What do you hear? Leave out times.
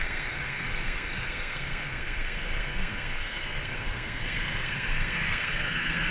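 Road and traffic noise heard from a camera on a bicycle riding through city streets: a steady hiss of tyres and passing vehicles.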